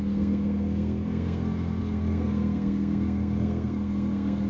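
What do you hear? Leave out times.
Outboard motor of a small open boat running steadily under way.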